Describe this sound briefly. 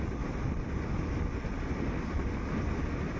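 Steady, loud riding noise from a motorcycle on the move: its engine running, mixed with wind rushing over the microphone.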